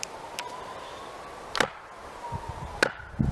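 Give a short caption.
A small carving axe splitting a short log on a tree stump.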